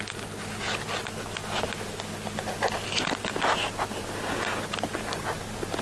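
A cat biting and licking a camera lens up close, drawn by catnip powder caught in the lens gap. Its teeth and tongue make irregular clicks and scrapes on the lens and camera body, the loudest about halfway through, over a steady low hum.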